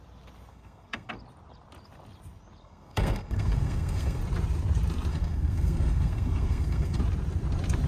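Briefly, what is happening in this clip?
A few light knocks of gear being stowed in the back of a pickup camper shell.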